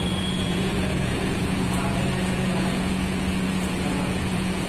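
Steady low hum over even background noise.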